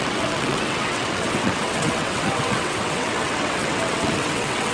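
Heavy tropical downpour falling on the street and pavement, a steady dense hiss of rain.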